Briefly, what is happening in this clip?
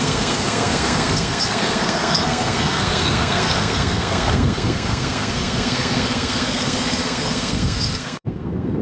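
Ride-on miniature railway locomotive hauling passenger cars past, running steadily as it rolls along the track.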